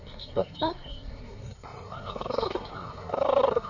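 Animal calls with bird chirps above them. First come short pulsing calls about twice a second. After a sudden change near the middle, longer and louder pulsing calls follow about once a second over a steady high tone.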